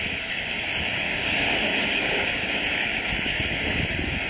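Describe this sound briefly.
Wind buffeting the microphone over the low rumble of two ALCO diesel locomotives approaching.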